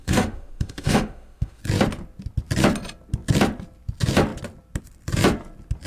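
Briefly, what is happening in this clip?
Kitchen knife slicing a new onion on a cutting board.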